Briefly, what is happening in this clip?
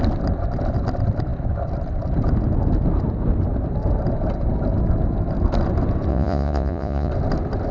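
Custom-built dual 48 V Xiaomi M365 electric scooter being ridden on a paved path: a steady rumble of wheels and wind with constant rattling and clicking, and a faint motor whine that drifts slowly in pitch.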